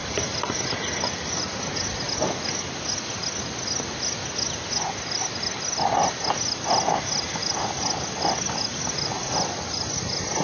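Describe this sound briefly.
Insects chirping.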